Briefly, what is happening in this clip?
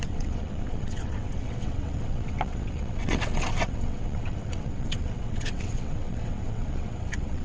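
Steady low engine hum of a parked van heard from inside its cabin.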